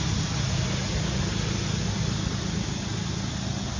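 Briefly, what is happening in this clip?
Steady outdoor background noise.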